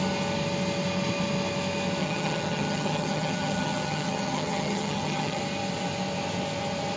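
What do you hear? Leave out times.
A locomotive's machine-room equipment running: a steady mechanical whir with a steady high whine over it.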